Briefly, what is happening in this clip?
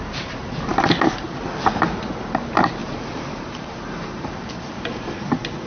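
Light clicks and taps of plastic wire connectors and a circuit board being handled while fitting a heat press's replacement control board.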